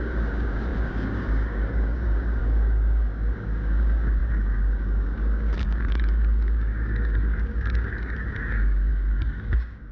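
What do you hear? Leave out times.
Tunnel car wash heard from a camera on the outside of the car: a steady rush of water spray over a deep rumble.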